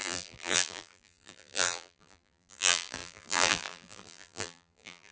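A sticker packet's wrapper being torn open and crinkled by hand: a series of short, sharp tearing and rustling noises.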